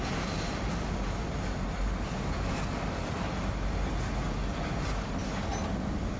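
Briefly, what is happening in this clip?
Autorack freight cars rolling past close by: a loud, steady rumble of steel wheels on rail, with a sharp clack from the wheels now and then.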